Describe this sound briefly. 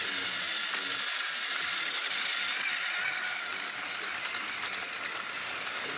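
Battery-powered TOMY Trackmaster Gordon toy engine's small electric motor whirring.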